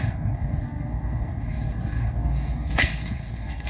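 A single sharp knock about two and a half seconds in: a coconut striking a rock, the shell not yet cracked open.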